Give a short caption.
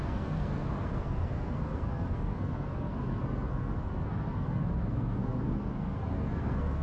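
Busy city road traffic: a steady rush of passing cars.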